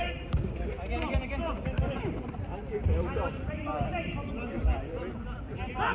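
A football being kicked and bouncing on an artificial pitch: a few sharp thuds, the loudest about two seconds in. Players are shouting and calling across the pitch.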